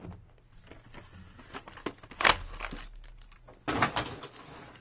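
Crinkling and rustling of a foil trading-card pack wrapper being handled, with two louder, sharper crinkles about two and a half and four seconds in.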